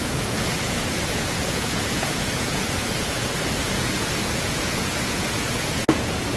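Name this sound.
waterfall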